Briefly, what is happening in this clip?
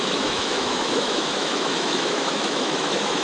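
Shallow rocky stream rushing over riffles: a steady, even rush of flowing water.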